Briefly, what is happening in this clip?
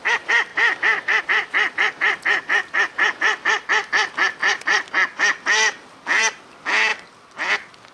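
Hen duck, the live decoy hen, quacking in a long series.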